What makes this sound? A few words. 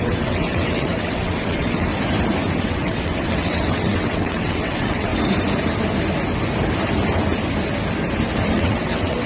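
truck engine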